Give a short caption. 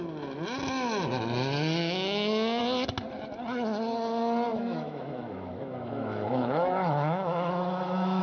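Hyundai i20 WRC rally car's 1.6-litre turbocharged four-cylinder engine revving hard, its pitch swinging up and down over and over, with tyre squeal as the car spins donuts and drifts on tarmac.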